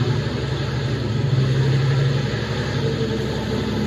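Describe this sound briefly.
A vehicle engine running steadily at a low, even hum.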